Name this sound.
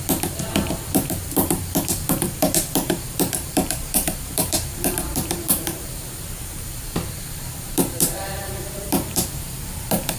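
push button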